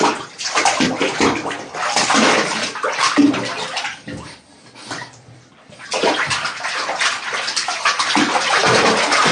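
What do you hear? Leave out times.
Bathwater sloshing and splashing irregularly as an English bulldog wades around in a tub.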